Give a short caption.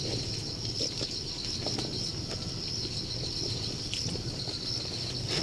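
Steady high-pitched, fast-pulsing buzz of insects, with a few faint knocks and scuffs.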